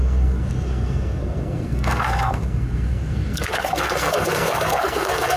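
A hand swishing through a basin of muddy water, washing a plastic toy: a short splash about two seconds in, then continuous vigorous splashing and sloshing from about halfway through until just before the end.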